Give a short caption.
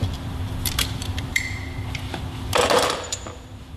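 Socket ratchet clicking in short irregular runs as the 12 mm mounting bolts of the front brake calipers are undone, with sharper metallic clinks and knocks of the bolts and tools in between.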